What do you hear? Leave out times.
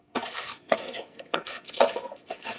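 Hard objects clattering and knocking as the contents of a box are handled.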